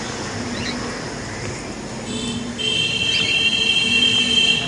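Sun conures giving short high chirps while one feeds the other beak to beak. From about halfway in, a steady high whistling tone holds for about two and a half seconds, the loudest sound.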